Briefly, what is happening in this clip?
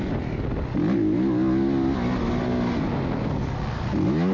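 Motocross dirt bike engine being ridden hard, revving up and dropping back again and again as the rider works the throttle and gears.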